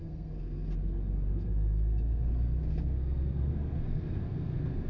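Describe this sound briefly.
Engine and road noise heard from inside the cab of a moving vehicle: a steady low rumble that swells and eases as it drives.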